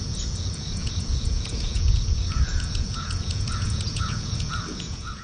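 Crickets chirring steadily, with a bird calling about six times in an even series in the second half. A low rumble is the loudest sound and stops shortly before the end.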